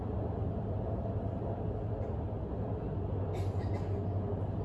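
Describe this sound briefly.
Guangzhou Metro Line 7 train running between stations, heard from inside the car.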